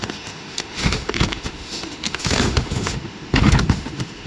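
A paper instruction sheet being unfolded and handled, rustling and crinkling in irregular crackles.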